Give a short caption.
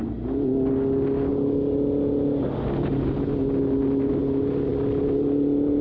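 Honda CBR650R inline-four engine pulling up through the gears, its pitch climbing in steps between shifts.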